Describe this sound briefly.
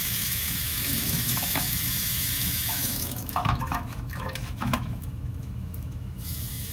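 Straight razor stroked across a slurried Shapton 5K water stone, faint scraping with light clicks.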